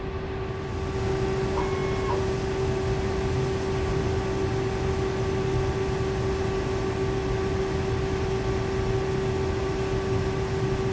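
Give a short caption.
Laser cutter running as it cuts 6 mm acrylic.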